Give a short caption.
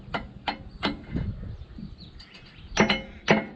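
Metal clicks and clinks of a spanner working the hydraulic hose fitting on a disc plough's ram.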